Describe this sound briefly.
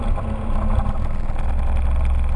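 Motor scooter engine running as it rides along, with wind and road noise, heard close from a camera mounted on the scooter.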